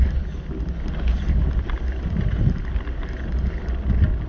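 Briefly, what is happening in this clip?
Mountain bike riding over dirt singletrack: tyres rolling on packed dirt, with frequent clicks and rattles of the bike over bumps, under a steady rumble of wind on the microphone.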